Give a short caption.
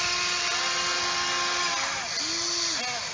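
Huina 580 RC excavator's electric motors whining as the boom, arm and bucket scoop dirt and the turret swings; the pitch steps up and down as each movement starts and stops.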